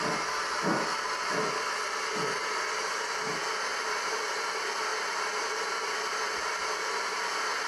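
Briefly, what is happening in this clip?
Sound module of a gauge 1 model BR 50 steam locomotive.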